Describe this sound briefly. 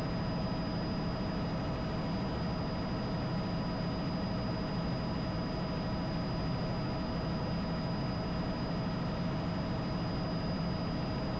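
Helicopter in flight heard from on board: a steady, loud drone of turbine engine and rotor, a low rumble with a few thin whining tones held over it.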